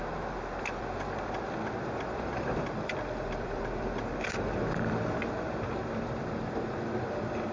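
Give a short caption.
Engine and tyre noise heard inside a car's cabin as it pulls away in slow traffic, growing gradually louder as the car picks up speed. A few sharp clicks stand out over it.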